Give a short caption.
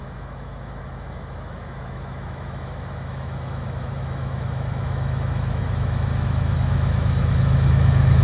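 BNSF freight train's diesel locomotives approaching, a steady low engine drone growing steadily louder.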